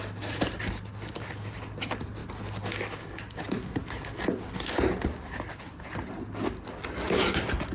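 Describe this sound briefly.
A cardboard box being pulled open and unpacked by hand: tearing and scraping of the cardboard, irregular knocks, and crinkling plastic packing.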